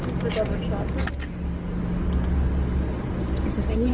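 Pickup truck engine idling steadily, heard inside the cabin as a low hum that grows a little stronger partway through, with one sharp click about a second in.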